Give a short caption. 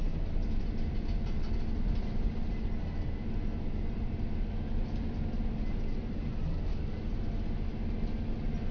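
Volvo B9TL double-decker bus's six-cylinder diesel engine and driveline running under way, heard from inside the upper deck: a loud, steady low drone over road rumble, with a whine that slowly rises and falls in pitch as the bus changes speed.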